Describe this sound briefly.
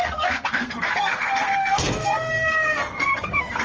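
Flock of chickens clucking continuously, many birds calling over one another, with a rooster crowing now and then.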